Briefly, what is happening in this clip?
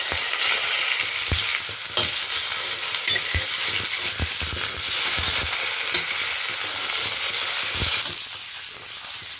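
Tofu frying in hot oil in a steel wok: a steady sizzle with occasional sharp clicks.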